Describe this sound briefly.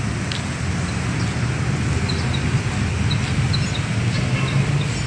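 Outdoor park ambience: a steady low rumble.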